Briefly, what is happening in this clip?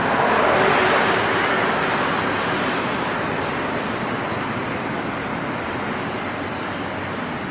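Busy road traffic.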